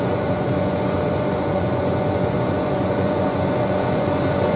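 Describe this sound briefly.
Steady electrical hum and whine with a constant hiss from stationary electric trains' onboard equipment, running without change.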